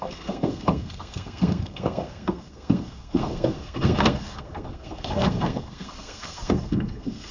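Water slapping irregularly against the hull of a small boat, with a few sharp knocks from handling the landing net and fish on the deck, the sharpest about three and a half seconds in.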